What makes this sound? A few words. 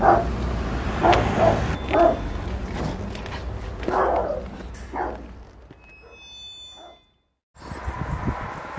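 dog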